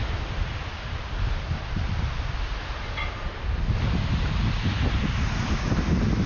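Wind buffeting the microphone in loud, uneven gusts over a steady rush of water spilling over a small weir.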